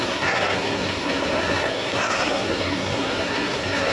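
Steady water hiss with two short splashes about a second and a half apart, as a hooked Atlantic salmon is played close in to the landing net.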